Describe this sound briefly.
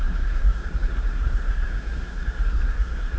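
Steady low rumble of road and engine noise inside the cabin of a 2013 Toyota Corolla driving at road speed, with a faint steady high hum above it.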